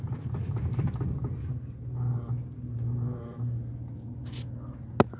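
Chevrolet pickup truck engine idling, heard from inside the cab: a steady low hum that swells and dips, with the engine not yet warmed up. A single sharp click near the end.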